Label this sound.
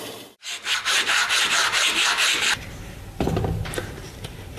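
bandsaw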